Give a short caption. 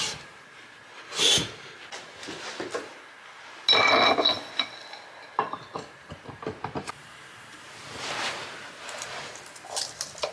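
Steel parts of a hydraulic ram being handled and fitted back together: scattered clinks, scrapes and knocks of metal on metal.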